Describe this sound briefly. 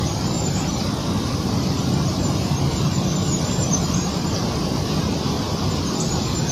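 Outdoor ambience: a steady low rumble with faint, scattered high chirps.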